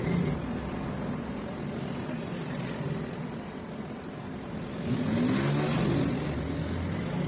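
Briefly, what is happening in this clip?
Motor vehicles passing on a road, engines running steadily.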